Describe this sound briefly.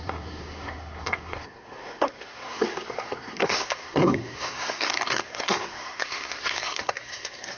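Knocks and clatter of food items and a bottle being set down on a hard fold-down tailgate shelf, with plastic and paper packaging crinkling between them.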